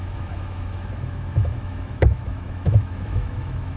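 Three sharp computer keyboard key clicks, about 1.4, 2.1 and 2.7 seconds in, the middle one the loudest, over a steady low background hum.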